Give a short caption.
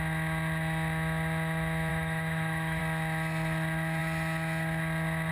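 Onboard sound of an RC model plane's O.S. 55 AX two-stroke glow engine, with a buzz that holds steady at high throttle.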